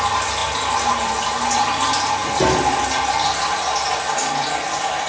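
Water running steadily in a small tiled room, with one sharp knock about two and a half seconds in.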